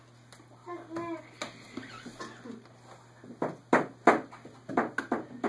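Two short, high vocal sounds near the start, then several sharp taps and slaps in the second half as playing cards are handled on the tabletop.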